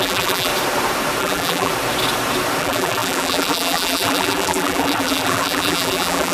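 Graphite pencil scratching across paper as it shades, in quick repeated strokes that are busiest around the middle.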